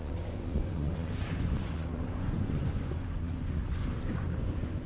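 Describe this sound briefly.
A boat engine droning steadily over the lagoon, with water lapping against the stone quay and wind buffeting the microphone.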